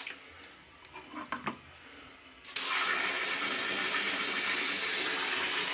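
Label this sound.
hose spray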